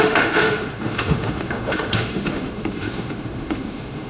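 A round metal multi-pin cable connector clinking and scraping against its socket as it is fitted into the control box: a few sharp metallic clicks in the first second, then lighter ticks.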